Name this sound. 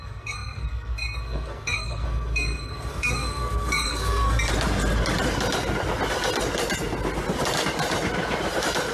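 train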